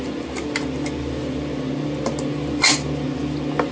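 Glass pane being pressed into a picture frame by hand: a few light taps and clicks of glass against frame, with one sharp click about three seconds in, over a steady low hum.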